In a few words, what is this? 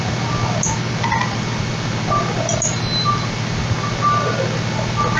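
computer mouse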